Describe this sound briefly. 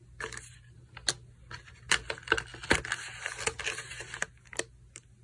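Kraft-paper package and glassine sleeve rustling and crinkling as baker's twine is untied and pulled off.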